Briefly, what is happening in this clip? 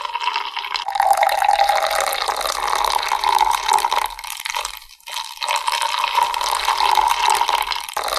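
Milk pouring in a thin stream from a metal pitcher into a glass of iced coffee over ice, a steady trickling splash with a few brief breaks.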